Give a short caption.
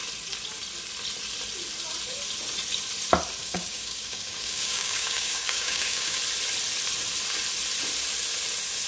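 Onions sizzling as they fry in a little hot oil in a pan.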